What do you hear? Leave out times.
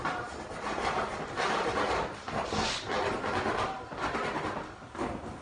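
Paintbrush scrubbing and rubbing on a canvas in irregular scratchy strokes, with small handling noises.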